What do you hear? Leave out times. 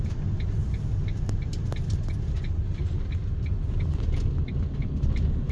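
Motorhome driving on the road, heard from inside the cab: a steady low rumble of engine and tyres.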